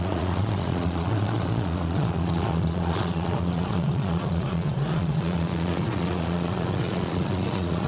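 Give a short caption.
Several dirt track stock cars running their engines around the oval, a steady loud drone.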